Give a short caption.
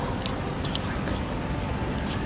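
Steady low rumbling background noise, with a faint steady high tone and a few short ticks.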